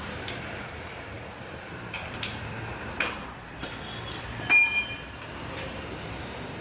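Metal clinks and taps as the wheel nuts are spun off a car's front wheel with a hand wheel spanner, with one sharp ringing clink near the middle, over a steady low hum.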